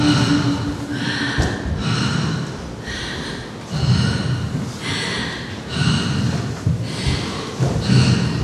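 Performers breathing hard and rhythmically, one loud, forceful breath about every second.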